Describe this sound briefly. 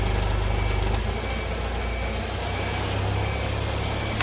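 Steady low machine rumble from the lifting gear taking the weight of the old engine on its chain.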